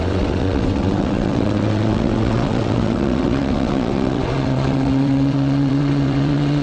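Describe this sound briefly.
Go-kart engine running at a steady, high speed.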